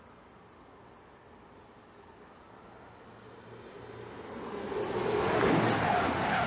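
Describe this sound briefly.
Grand Central Class 180 Adelante diesel multiple unit passing through a station at speed.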